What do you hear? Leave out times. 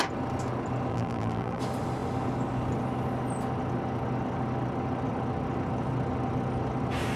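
Volvo B9R coach's rear-mounted six-cylinder diesel heard from inside the passenger saloon.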